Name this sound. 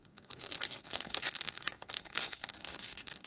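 card pack wrapper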